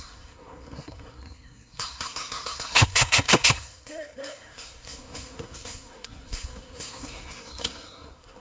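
Airsoft rifle firing rapid full-auto bursts: a short burst right at the start, then a longer one about one and a half seconds in that ends in several much louder shots. Fainter scattered shots follow.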